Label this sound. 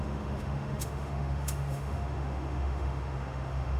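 engine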